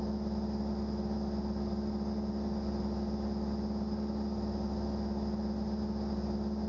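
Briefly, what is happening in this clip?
Single-engine propeller plane's engine and propeller running steadily in flight, a constant drone with no change in power.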